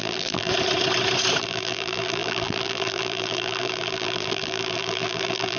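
Boat motor idling steadily with an even hum, with a couple of short sharp knocks, the loudest about two and a half seconds in.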